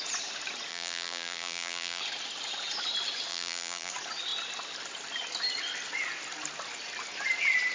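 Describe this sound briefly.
Small birds singing and chirping over a steady trickle of running water.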